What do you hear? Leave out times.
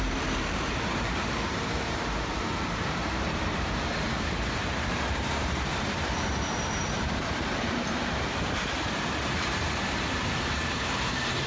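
Steady road traffic on a busy high street: cars, vans and buses running and passing close by, with a deep continuous rumble.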